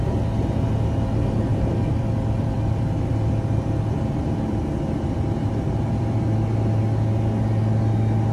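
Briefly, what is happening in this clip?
Aeroprakt A22 light aircraft's engine and propeller heard from inside the cockpit, running steadily at low power.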